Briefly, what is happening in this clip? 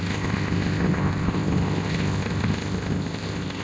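A light aircraft's piston engine running steadily close by, a rough, even drone.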